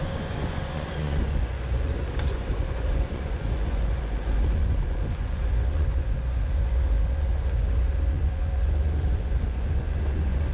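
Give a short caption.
Four-wheel-drive vehicle crawling up a snowy dirt trail: a steady low engine and tyre rumble with wind on the microphone.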